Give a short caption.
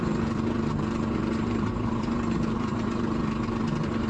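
Steel Eel roller coaster train climbing its chain lift hill: the lift chain and anti-rollback ratchet clatter rapidly and steadily under the cars, with a steady mechanical hum underneath.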